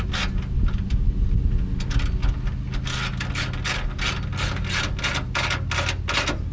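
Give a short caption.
Hand ratchet wrench clicking in quick runs while radiator mounting hardware is worked and tightened, over a steady low rumble.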